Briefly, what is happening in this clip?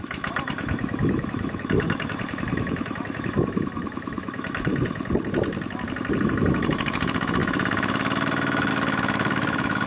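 Kubota ZT155 power tiller's single-cylinder diesel engine running under load as the tiller and its loaded trailer work through sticky mud.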